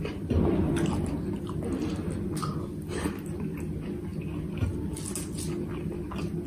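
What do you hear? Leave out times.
Eating by hand: chewing and mouth sounds, with fingers mixing rice on a plate making scattered soft clicks and squelches. A steady low hum sits underneath.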